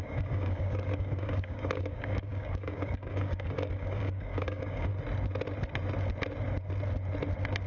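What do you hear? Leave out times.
Steady, loud low rumble of a bicycle rolling along a concrete sidewalk, picked up through a seat-post-mounted GoPro Hero 2, with constant small rattling ticks from the mount shaking and wind noise on the microphone.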